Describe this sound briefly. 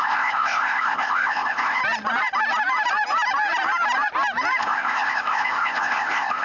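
A large flock of lesser Canada geese honking: a dense, continuous chorus of many overlapping calls that never lets up.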